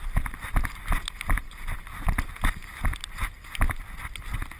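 Running footsteps through wet grass, heard through a body-worn camera as a steady series of thumps, about two to three strides a second.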